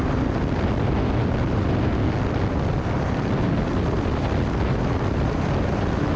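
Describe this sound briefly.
Sport motorcycle engine heard from the rider's seat over steady wind noise while riding.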